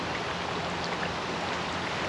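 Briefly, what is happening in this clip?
Shallow river water flowing steadily over a rocky bed, a constant rushing.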